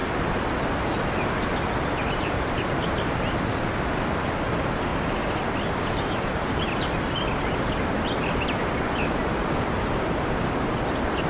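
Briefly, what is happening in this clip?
Outdoor ambience: a steady low rumbling noise with small bird chirps scattered throughout.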